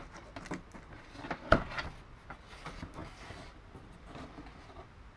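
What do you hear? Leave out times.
Cardboard game box being handled, turned over and its flaps opened: irregular rustling and scraping of cardboard, with a few sharp knocks.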